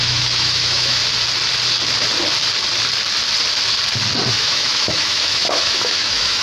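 Bayam greens sizzling steadily in an oiled wok over a high gas flame, with a few short knocks about four, five and six seconds in as containers are handled.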